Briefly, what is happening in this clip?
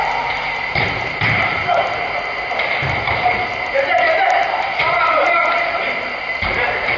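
Players' indistinct calls and shouts over an indoor small-sided football match, with dull thuds of the ball being kicked.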